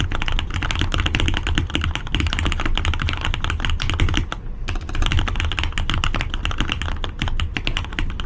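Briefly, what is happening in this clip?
AR87 mechanical keyboard with Cherry MX Red linear switches, lubed with GHV4 and fitted with 60 g springs, being typed on fast and continuously, with a few brief pauses in the keystrokes.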